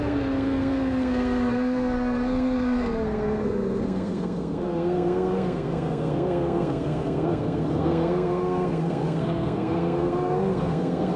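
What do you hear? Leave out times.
Micro sprint car engine running at racing speed, its pitch repeatedly rising and falling.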